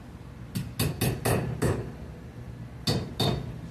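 A plastic spoon knocking against a pan to shake butter off into it: a quick run of about five knocks, then two more near the end.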